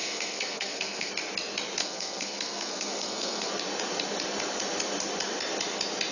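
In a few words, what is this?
laser welder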